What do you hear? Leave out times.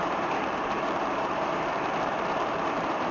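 Steady vehicle noise: engine and road rumble of a moving vehicle.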